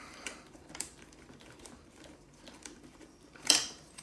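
Hands handling the plastic body of a Bruder toy telehandler: a few faint light clicks of plastic parts, then one sharper clack near the end as a part is pressed into place.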